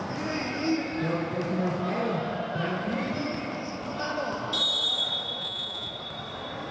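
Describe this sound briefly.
Basketball game sounds in a large, echoing hall: balls bouncing on the court under many overlapping voices of players and spectators.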